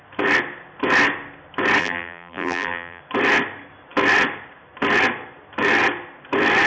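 Electric mixer grinder pulsed on and off in about nine short bursts, a little over one a second, grinding khoya (mawa) into crumbs in a small steel jar.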